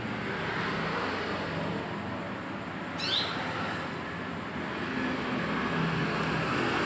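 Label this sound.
traffic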